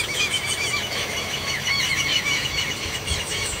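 Birds chirping: many short, high chirps repeating and overlapping, fairly faint.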